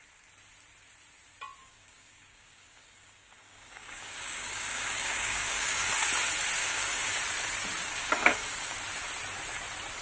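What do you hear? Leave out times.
A spatula stirring and scraping pork and spice paste around a hot wok, in short scrapes with light sizzling.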